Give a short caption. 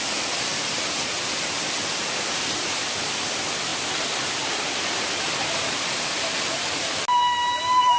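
Waterfall rushing steadily: a dense, even hiss of falling water.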